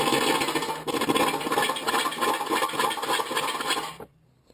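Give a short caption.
A round file rasping in quick back-and-forth strokes, cutting a key notch into the edge of the quick-disconnect mounting hole in a Hobart Stickmate LX welder's front panel.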